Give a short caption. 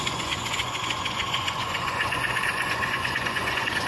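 Catatonk Loco Works 14-ton Climax live-steam model locomotive running under steam.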